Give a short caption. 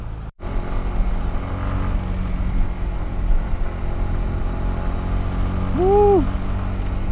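Honda CB150X's single-cylinder engine running steadily while the bike is ridden, with a low engine note.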